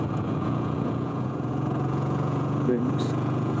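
Motorcycle engine running steadily at cruising speed on the open road, a constant even hum.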